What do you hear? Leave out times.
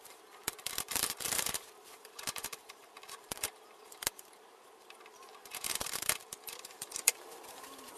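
Ratchet straps being tightened and handled on a glue-up: irregular sharp clicks and knocks.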